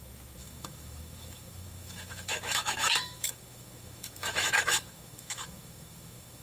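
A table knife scraping and sawing against a speckled enamelware frying pan as meat is cut in it: two short bursts about two seconds apart, the first the louder, with a few light clicks of knife and fork.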